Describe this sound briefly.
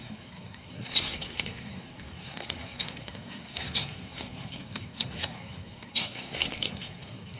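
Glossy plastic gift ribbon rustling and crinkling faintly as fingers fold and tuck it, with scattered light clicks and taps from the handling.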